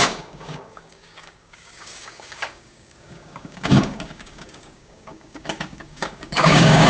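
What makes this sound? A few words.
reciprocating saw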